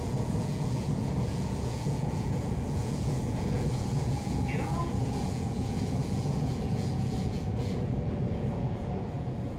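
Siemens C651 MRT train running at speed, heard from inside the carriage: a steady rumble of wheels, rails and traction motors. A brief wheel squeal comes about four and a half seconds in.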